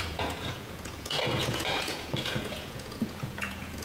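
Metal spoon clicking and scraping against a glass bowl of chicken noodle soup, with a denser flurry of scraping and eating noise a little over a second in.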